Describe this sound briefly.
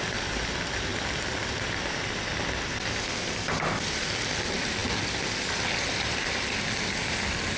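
Paneer cubes sizzling steadily as they shallow-fry in oil in a nonstick pan.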